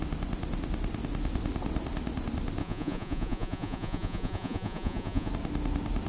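Honda VFR1200X Crosstourer's V4 engine running at low revs, a steady rapid pulsing. A single sharp click comes near the end.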